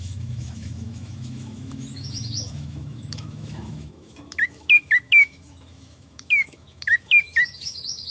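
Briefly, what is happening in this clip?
Prenjak coki singing.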